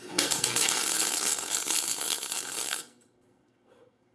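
Electric arc welder tack-welding the steel end cap onto a lawn roller's shaft: the arc crackles loudly for nearly three seconds, then cuts off abruptly. A single click near the end.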